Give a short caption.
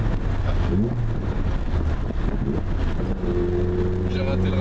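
Fiat Ritmo 130 TC Abarth's Lampredi twin-cam four-cylinder heard from inside the cabin.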